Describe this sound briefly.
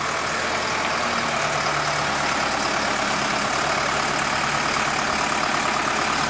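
Sonalika 110 HP four-wheel-drive tractor's diesel engine running steadily under load while pulling a 32-disc harrow.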